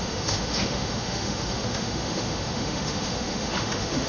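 A few scattered keystrokes on a laptop keyboard over a steady hum of room noise.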